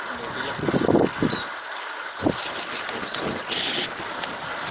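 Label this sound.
insect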